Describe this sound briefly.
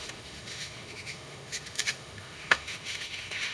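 Thin plastic film sheets of an LCD backlight being peeled up by hand: light rustling with scattered sharp clicks and crackles.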